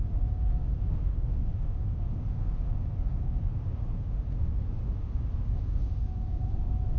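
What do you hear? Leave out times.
A car driving: steady low road and engine rumble.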